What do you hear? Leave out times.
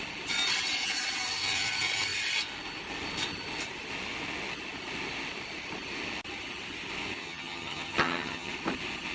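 Sliding table saw running steadily while a wooden board is fed through the blade.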